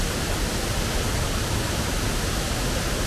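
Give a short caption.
Waterfall rushing, running high and strong: a steady roar of falling water.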